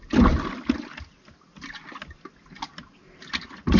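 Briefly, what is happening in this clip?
Water sloshing and splashing in a bass boat's livewell in several irregular bursts as fish are handled in it, with a few light clicks in between.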